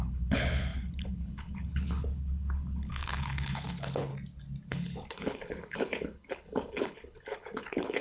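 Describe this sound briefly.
Close-miked chewing of a turkey shawarma: wet mouth sounds and crunching of the grilled lavash wrap.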